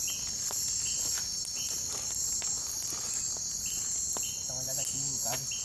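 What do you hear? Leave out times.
Night insect chorus.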